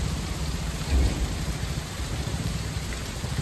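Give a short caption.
Steady splashing hiss of water pouring down a roadside rock face and spattering on the ground.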